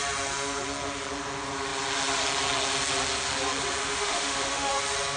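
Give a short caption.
Large multirotor drone, a Freefly Alta carrying a 1000 W LED light bar, hovering overhead: a steady propeller hum made of several held tones.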